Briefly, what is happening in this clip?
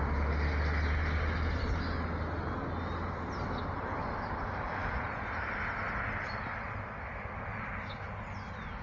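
A road vehicle passing by.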